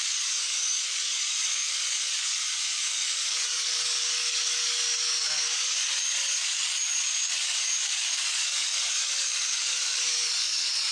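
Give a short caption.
Angle grinder with a thin cutting disc running continuously as it cuts through an onion clamped in a vise.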